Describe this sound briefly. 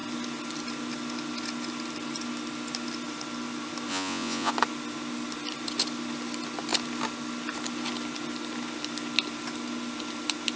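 Scattered small clicks and taps as the metal and plastic parts of a Canon PowerShot SX730 HS are handled with tweezers and fingers during disassembly, over a steady low hum.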